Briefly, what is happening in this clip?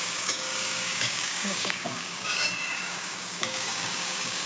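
Spinach nimona sizzling as it fries in a pan on the stove, with a spoon stirring it and now and then ticking against the pan.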